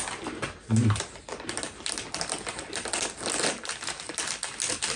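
Plastic crisp packet crinkling and crackling in irregular bursts as it is handled and pulled open by hand.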